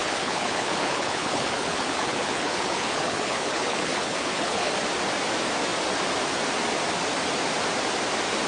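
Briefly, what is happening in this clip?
Steady rushing of a waterfall and its stream.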